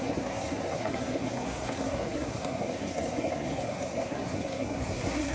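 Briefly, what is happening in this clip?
Tofu skin and green chilies sizzling in a hot wok over a steady low roar.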